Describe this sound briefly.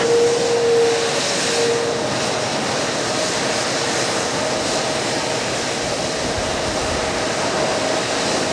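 Airbus A330-300 turbofan engines at taxi power: a steady jet whine over a rushing hiss.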